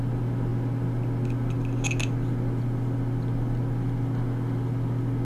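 A steady low hum from a machine or appliance running in the room, with one brief light click about one and a half seconds in.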